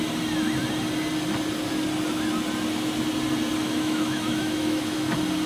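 Robo3D R1+ 3D printer running a print. Its stepper motors whine in tones that sweep and shift about once a second as the print head traces the round layers, over a steady hum and hiss.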